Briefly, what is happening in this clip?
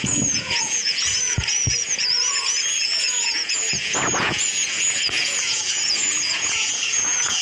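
Swiftlets' roosting call: many birds twittering together in a steady, high, dense chirping, with scattered sharp clicks.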